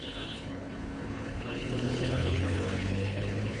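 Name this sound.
road vehicle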